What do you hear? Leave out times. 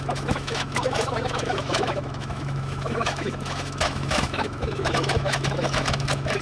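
Knocks and clatter of a ladder and building materials being handled against a wooden frame.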